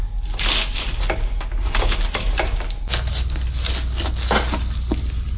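Pizza wheel crunching through the crisp baked crust of a margherita pizza: a quick run of crackles and clicks. About three seconds in, more crackling follows as a slice is pulled away.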